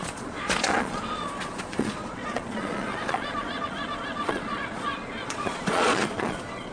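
Scrap metal crashing and clanking at a metal recycling yard: a loud crash about a second in and a longer, louder one near the end, with smaller knocks between and an on-and-off machine tone.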